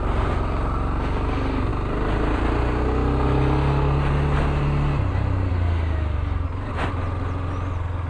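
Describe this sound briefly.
Dafra Next 300 motorcycle engine running under way and accelerating.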